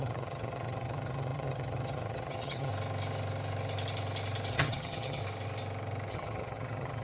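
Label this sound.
film projector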